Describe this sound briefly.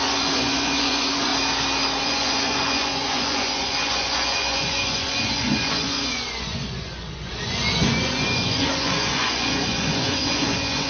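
Makita electric hand blower running steadily with a motor whine and a rush of air, blowing dust out of an electrical control panel.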